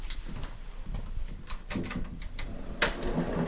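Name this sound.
rumble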